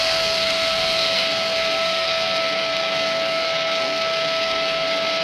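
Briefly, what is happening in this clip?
Extrusion blow molding machine running: a loud, steady high whine over a noisy mechanical hum.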